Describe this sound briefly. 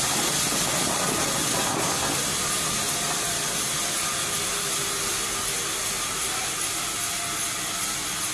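Sawmill band saw running and cutting teak logs, a steady loud hiss with faint shifting tones that grows gradually quieter.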